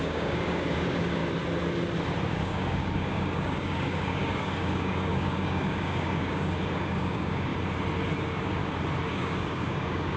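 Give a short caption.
John Deere 9500i self-propelled forage harvester running under load, chopping corn and blowing silage through its spout into a truck alongside: a loud, steady engine drone mixed with the rush of the cutterhead and blower.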